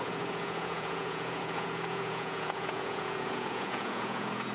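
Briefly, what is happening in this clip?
Engine of a 7¼-inch gauge miniature GP40-outline diesel locomotive running steadily as it hauls a ride-on train, heard from the car just behind it, with a steady drone over the rolling noise of the wheels on the track.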